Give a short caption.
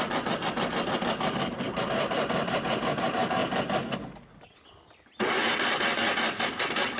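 Fiat 500's 499 cc two-cylinder engine being cranked over by its starter, worked by the pull lever between the front seats.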